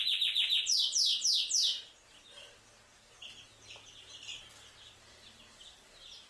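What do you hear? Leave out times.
A songbird singing in long, varied high-pitched phrases.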